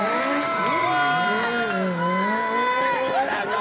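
Car tyres squealing as a vintage-bodied car spins doughnuts on tarmac, with the engine revving: a long, wavering squeal in several pitches at once that slides slowly up and down.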